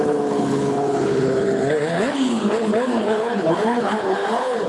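Stunt motorcycle engine held at steady high revs, then, from about two seconds in, revved rapidly up and down over and over before settling back to a steady pitch near the end.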